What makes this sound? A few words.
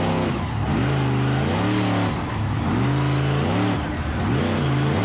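monster truck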